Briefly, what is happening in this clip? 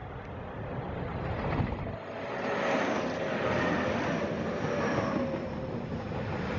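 Tobu 30000 series electric multiple unit running past on the Tobu Tojo Line. Its wheels clatter over rail joints.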